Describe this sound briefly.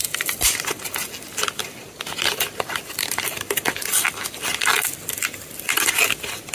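Lip balm packaging being opened and handled by hand.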